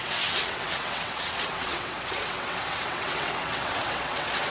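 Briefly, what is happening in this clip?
Footsteps on wood-chip mulch, soft irregular crunches over a steady outdoor hiss.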